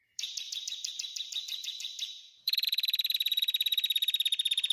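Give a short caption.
Recorded animal call.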